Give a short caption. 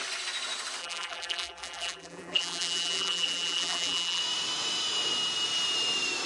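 Milwaukee M18 Fuel cordless drill running hard under load as a 3-inch bit bores into wood.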